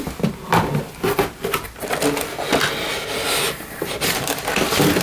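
Cardboard product box and its packing handled by hand: scraping and rustling with several sharp knocks as the tightly packed contents are worked out of the box.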